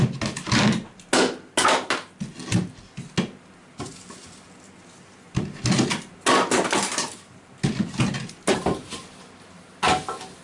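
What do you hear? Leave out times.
Split firewood logs sliding out of a plastic pipe chute and dropping onto a concrete floor and onto each other, a long series of wooden knocks and clatters, often several in quick succession.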